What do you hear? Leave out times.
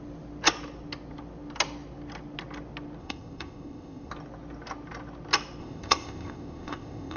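Metal-on-metal clicks and clunks as a piece of steel angle iron and V-shaped clamp adapters are set into a miter saw's vise and the clamp screws are adjusted. Four sharper knocks stand out among lighter ticks, over a steady low hum.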